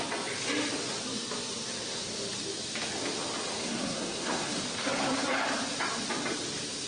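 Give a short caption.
Male Aldabra giant tortoise moaning while mating: a few breathy, hissing moans.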